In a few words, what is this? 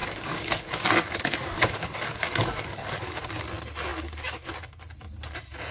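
balloon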